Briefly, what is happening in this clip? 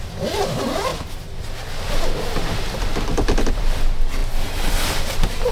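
Sleeping bag zipper being pulled, with the rustle of the bag's nylon shell as a person settles into it.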